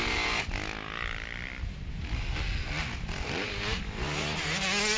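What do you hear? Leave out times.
Several motocross bikes coming over a jump one after another, their engines revving hard, the pitch swooping up and down as each rider opens and shuts the throttle, often two at once.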